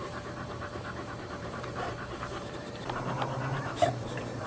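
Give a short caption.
Boxer mother dog panting steadily over her newborn puppies.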